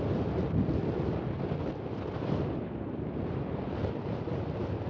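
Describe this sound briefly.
Wind blowing on the microphone: a steady, low rush of noise with small rises and falls.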